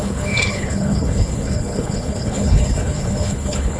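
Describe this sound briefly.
Insects chirping in the background.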